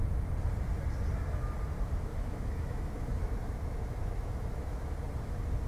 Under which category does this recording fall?
Soundscapes > Nature